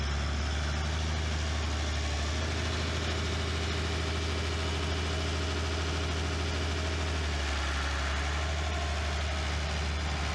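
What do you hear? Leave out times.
Perkins 5.8-litre six-cylinder diesel engine of a 1979 Massey-Ferguson 2675 tractor idling steadily.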